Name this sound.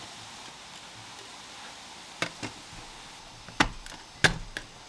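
electric drill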